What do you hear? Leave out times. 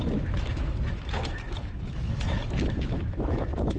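Mountain bike being ridden over a rough trail, heard through a handlebar-mounted GoPro: a steady low rumble of wind and tyre noise with constant rattles and knocks from the bike over bumps.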